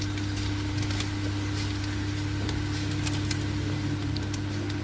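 Ford Fiesta's electric radiator cooling fan running with the ignition on: a steady low hum, with a few faint light clicks over it.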